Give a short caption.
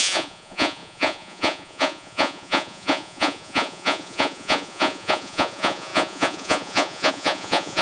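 Miniature 12¼-inch gauge steam locomotive Mariloo pulling away.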